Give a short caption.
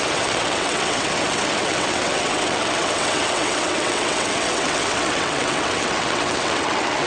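Automated case-packing line running: a steady, dense machinery noise from the case erector, case packer and conveyor, with a low hum underneath.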